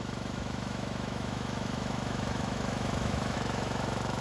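Small petrol engine running steadily with a fast, even pulse, getting a little louder in the second half.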